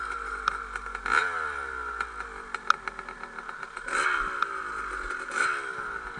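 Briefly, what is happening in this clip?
1991 KTM 250 dirt bike engine blipped up and falling back several times as the bike slows, each rev sliding down in pitch, with scattered knocks and clatter from the bike on rough gravel.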